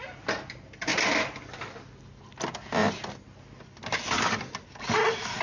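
Plastic rattling and clicking from the Samsung ML-2525 laser printer's rear cover and housing being taken off and handled, in several short, separate bursts.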